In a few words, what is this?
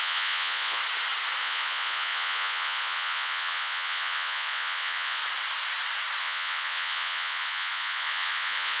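ocean surf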